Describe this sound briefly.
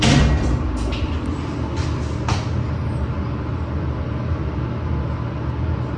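Inside an Otis traction elevator car that has stalled instead of travelling.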